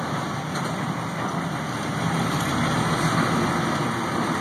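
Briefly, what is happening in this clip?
Ex-military Chevrolet M1008 pickup's 6.2-litre V8 diesel running as the truck pulls away and comes back.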